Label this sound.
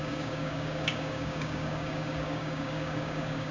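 hum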